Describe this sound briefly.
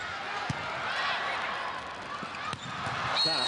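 Volleyball being struck in play over steady arena crowd noise.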